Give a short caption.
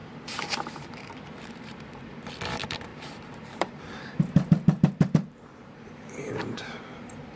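A brass padlock handled on a rubber bench mat.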